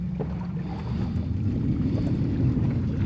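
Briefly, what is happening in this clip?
Steady low rumble of a boat on open sea with wind on the microphone.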